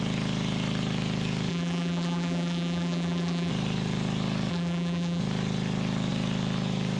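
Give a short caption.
Engine-driven water pump draining a pond, its engine running at a steady speed with a constant hum.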